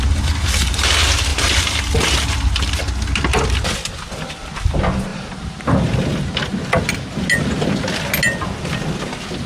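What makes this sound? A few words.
hand tools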